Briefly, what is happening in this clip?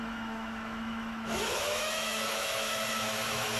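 A steady low hum.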